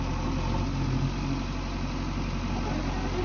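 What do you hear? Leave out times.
JCB 3DX backhoe loader's diesel engine running steadily.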